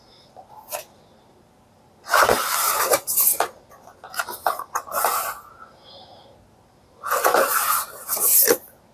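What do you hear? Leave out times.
Discs slid out of the cardboard sleeves of a book-style Blu-ray set and its thick card pages turned: a series of short scraping, rustling bursts with silent gaps between.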